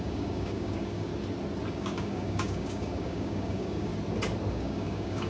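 Steady low hum of the room, with about six light clicks and taps from small tools handled on the opened TV's power-supply board and metal chassis.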